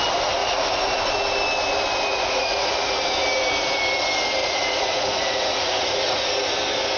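Hoover CA232 front-loading washing machine with its drum turning: a steady rush of drum and water noise with a thin motor whine that falls slowly in pitch as the drum slows.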